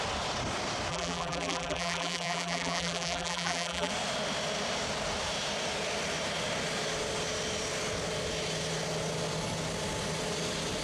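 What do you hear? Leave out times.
Rolls-Royce Trent XWB turbofan engines of an Airbus A350-900 at taxi power: a loud, steady jet rush with a thin whine running through it.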